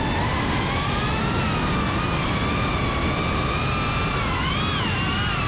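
GEPRC CineLog35 FPV drone's motors and propellers whining in flight, the pitch wavering with throttle and dipping then rising again about five seconds in, over a steady rush of air.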